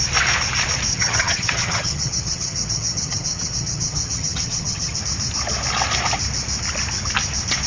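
Steady, high-pitched chorus of insects, pulsing evenly, with a few brief sloshes of water and mud as men wade in the shallows.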